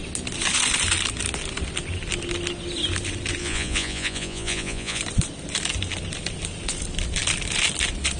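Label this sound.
rustling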